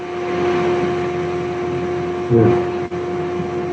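Steady electrical hum with a faint hiss on an open microphone line. A man briefly says "yeah" about halfway through.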